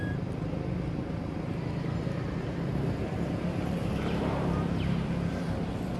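Steady low rumble of motor traffic or a running vehicle engine, swelling slightly about three and a half to four and a half seconds in.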